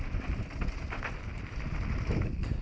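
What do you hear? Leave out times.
Mountain bike rolling fast down a dirt trail: steady tyre noise and wind buffeting the microphone, with a few sharp rattles and knocks from the bike over bumps.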